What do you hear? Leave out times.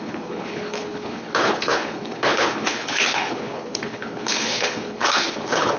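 Fairly quiet room with about eight short, scattered clicks and crunches from people chewing a snack and sipping from a paper cup.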